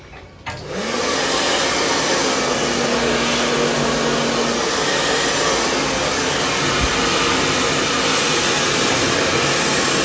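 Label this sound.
hair dryer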